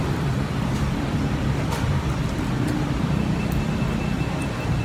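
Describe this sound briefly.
Steady low rumble of city road traffic, with a few faint, light clicks from prawns being peeled by hand.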